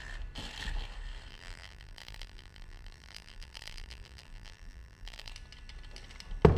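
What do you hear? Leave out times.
Clicks, scrapes and rattles of a quadcopter drone being handled and switched on.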